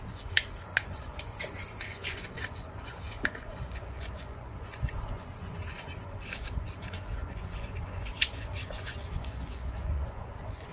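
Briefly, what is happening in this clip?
A square sheet of origami paper being folded and creased by hand: irregular rustling and small crinkling clicks as the paper is pressed and bent, over a faint low hum.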